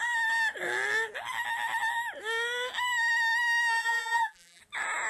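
A person's voice screaming in a string of long, high-pitched cries, each held up to about a second and a half with short breaks between them.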